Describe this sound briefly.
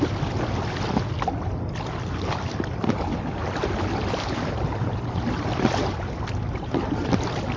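Water splashing and sloshing around a raft being paddled and pushed through floodwater, with many small irregular knocks and clicks over a steady low rumble.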